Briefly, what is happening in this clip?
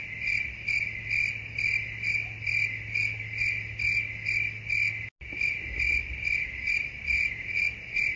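Crickets chirping in a steady, even rhythm of high-pitched pulses.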